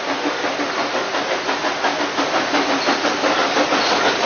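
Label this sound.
steam locomotive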